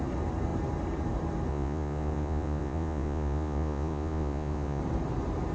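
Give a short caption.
Jet airliner cabin noise during the climb after takeoff: a steady engine drone and rushing air with a constant hum, heard from inside the cabin.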